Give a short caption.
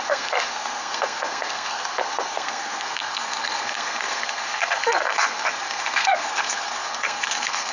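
Hairless pet rats with a respiratory infection squeaking and chirping.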